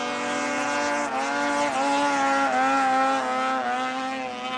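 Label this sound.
snowmobile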